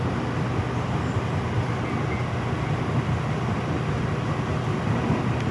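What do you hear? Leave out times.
Tobu 30000 series train heard from inside the car: wheels clacking over rail joints.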